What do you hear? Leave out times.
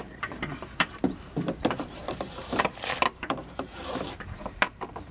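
Irregular plastic clicks and knocks of fingers working the bulb wire-harness connector behind a 2004 Mazda 6 headlight assembly, trying to unplug it.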